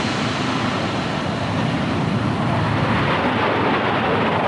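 Boeing B-52 Stratofortress's eight jet engines running as the bomber rolls out on the runway after touchdown, a steady rushing noise. Its high hiss dies away over the first three seconds while the low rumble goes on.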